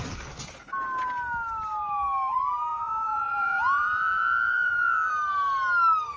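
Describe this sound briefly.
Motorcycle engine running and accelerating under way.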